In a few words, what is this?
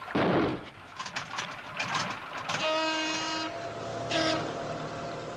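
boat engine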